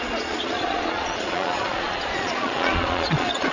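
Basketball arena game sound: a crowd murmuring, a ball being dribbled on the hardwood, and short high squeaks typical of sneakers on the court, with a low thud near the end.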